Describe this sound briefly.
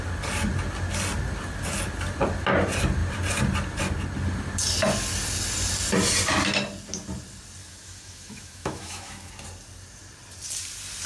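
A chef's knife chops garlic on a wooden cutting board in irregular knocks, with a few sharp loud strikes, over a low steady hum.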